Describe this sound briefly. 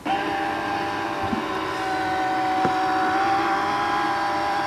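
Toy RC fishing boat's electric motor running with a loud, steady whine as the boat drives off across the water.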